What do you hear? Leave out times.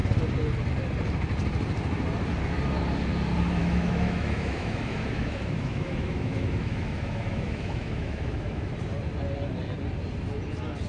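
Street noise: a steady rumble of passing traffic and motorbike engines, with people talking in the background.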